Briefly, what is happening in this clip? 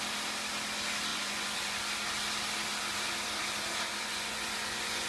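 PVC pipe extrusion line running: a steady mechanical drone from its motors and drives, with a constant hum.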